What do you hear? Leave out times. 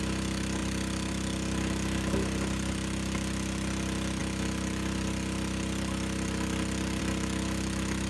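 Small engine of a borehole drilling rig running steadily, an even drone that does not change.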